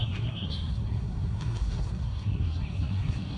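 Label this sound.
bird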